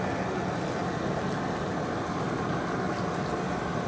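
Gas burner running steadily under a large aluminium stockpot of seasoned crawfish-boil water at a rolling boil: a constant rushing noise that does not change.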